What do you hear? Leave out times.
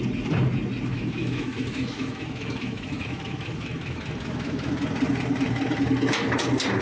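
GAZ-53 dump truck's V8 petrol engine idling steadily.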